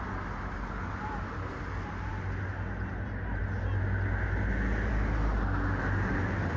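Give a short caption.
A steady low engine drone under an even outdoor hiss.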